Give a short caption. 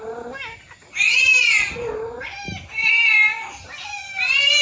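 Domestic cats meowing.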